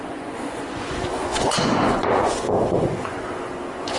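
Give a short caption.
A driver striking a Titleist Pro V1x Left Dash golf ball.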